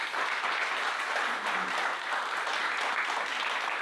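A small audience applauding: many hands clapping steadily together.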